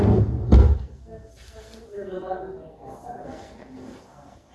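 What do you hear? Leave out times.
A few knocks and thuds.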